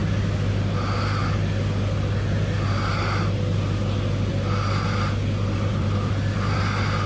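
A steady low hum, with a soft breathy swish repeating about every two seconds.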